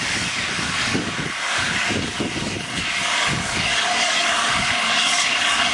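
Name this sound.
train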